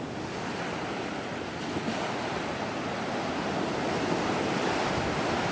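Ocean surf washing onto a beach, a steady rush of waves that swells louder through the second half.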